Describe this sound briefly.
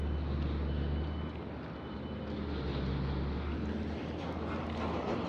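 Heavy vehicle engine running with a low, steady drone that swells and eases.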